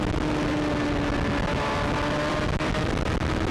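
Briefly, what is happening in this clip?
Suzuki GSX-R600 K7's inline-four engine running hard on track, its revs climbing and falling through the corners.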